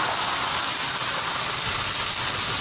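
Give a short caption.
Pork and chicken sizzling on a gas grill's flat-top griddle: a steady crackling hiss, with a few light clicks of tongs turning the meat.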